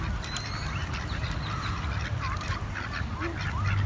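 A small flock of domestic ducks (white Pekins and a brown mallard-type duck) calling with short quacks as they feed, with many quick clicks and ticks among the calls.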